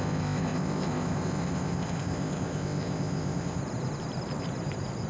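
Boeing 777-300ER's GE90 jet engines, a deep steady rumble as the airliner comes in to land, slowly fading as it moves away.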